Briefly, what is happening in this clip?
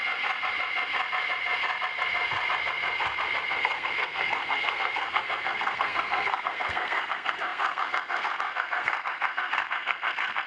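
Model train running on the layout: a steady high whine with rapid clicking of wheels over the rail joints.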